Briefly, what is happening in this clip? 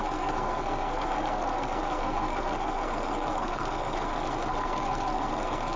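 Bernina domestic sewing machine running steadily at an even speed, its needle stitching continuously through a layered quilt block during machine quilting.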